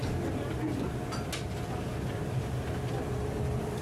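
Steady hiss with a low hum, with a single click about one and a half seconds in.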